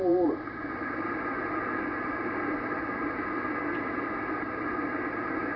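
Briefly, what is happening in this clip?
Receiver audio from a Yaesu FT-1000MP Mark V on the 40 metre amateur band while its tuning dial is turned: steady band hiss and static.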